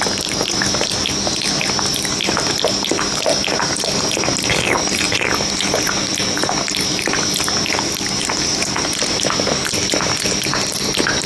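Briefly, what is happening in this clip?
Close-miked ASMR mouth sounds: a fast, irregular run of wet clicks and smacks.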